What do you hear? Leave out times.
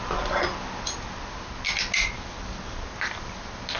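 Scattered light clicks and small metal taps from a socket and Allen key working the lance-connector housing of a Kranzle M2000 pressure-washer trigger gun as it is screwed back up.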